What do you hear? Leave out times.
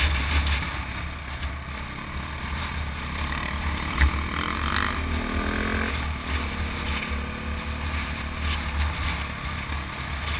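KTM 400 EXC single-cylinder four-stroke dirt-bike engine running on the move, the revs rising and falling through the gears, with wind rumble on the microphone.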